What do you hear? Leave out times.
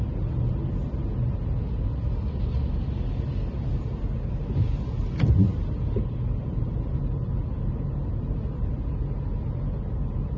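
Car driving: a steady low rumble of road and engine noise.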